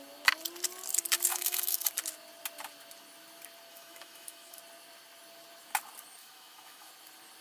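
Small metal clicks and scrapes of a hex screwdriver and motor screws being worked on an FPV drone's arm: a quick run of clicks for about two seconds near the start, then a single click about five and a half seconds in.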